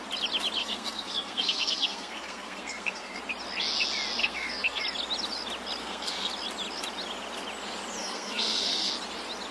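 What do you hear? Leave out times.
Birds chirping and calling over a steady hiss of outdoor ambience.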